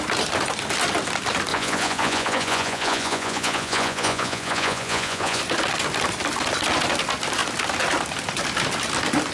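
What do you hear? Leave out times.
Hailstorm: large hailstones pelting a wooden deck, a gravel yard and a pickup truck in a dense, continuous clatter of impacts.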